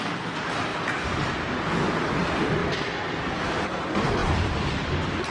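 Ice hockey play in a rink: a steady hiss of skates scraping the ice, broken by a few sharp knocks of sticks and puck.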